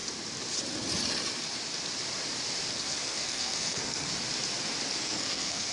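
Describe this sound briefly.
Steady rain during a storm, an even hiss with a few sharp drop hits.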